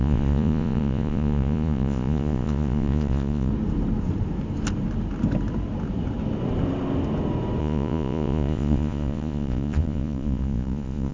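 Car driving on a road, heard from inside the cabin: a steady low rumble of engine and tyre noise, with a couple of faint clicks.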